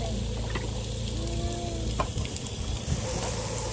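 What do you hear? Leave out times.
LA galbi (thin-cut beef short ribs) sizzling on a hot griddle.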